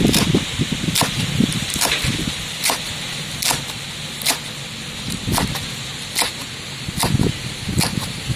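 Knife slicing through rolled green leaves and striking a wooden chopping board, a sharp knock roughly once a second.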